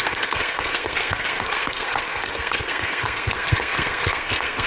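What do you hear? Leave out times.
Audience and panelists applauding.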